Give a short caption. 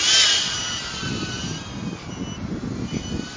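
Micro brushless FPV racing quadcopter (Awesome Q95, 7500kv motors) in flight, its motors and props giving a thin whine that rises and falls in pitch with the throttle.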